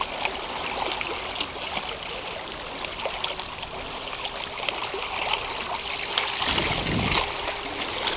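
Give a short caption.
Choppy lake water splashing and lapping at the shore, with wind gusting on the microphone in low rumbles a few times.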